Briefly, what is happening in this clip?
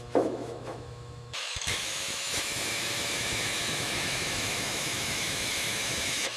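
A few light taps over a low hum.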